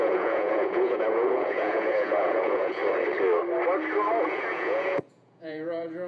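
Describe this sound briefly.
Galaxy CB radio receiving a garbled, noisy voice transmission that the ear can barely make out.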